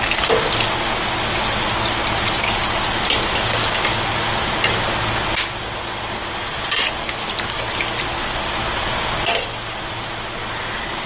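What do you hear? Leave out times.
Broth simmering in a stainless steel pot over a gas burner, a steady hiss, with a metal spoon and ladle clinking sharply against the pot now and then as seasoning is stirred in.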